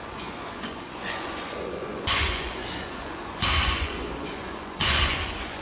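Loaded barbell with 20 kg rubber bumper plates set down on a rubber gym floor three times, about a second and a half apart, as deadlift reps: each a sharp thud with a brief ring of the steel bar.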